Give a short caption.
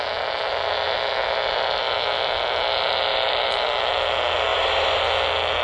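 Portable AM radio's speaker giving out a steady static buzz: power-line RF interference picked up on the AM band.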